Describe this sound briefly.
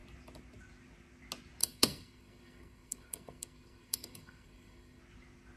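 A lock pick and tension wrench working the pins of a cylinder lock: scattered small metal clicks and faint scraping ticks, with about seven sharper clicks spread through.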